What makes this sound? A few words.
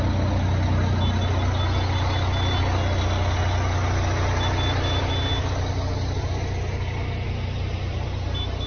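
fire truck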